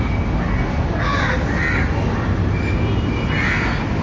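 A crow cawing three times, in short harsh calls, over a steady low background noise.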